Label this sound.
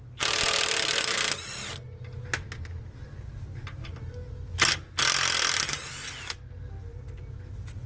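power wrench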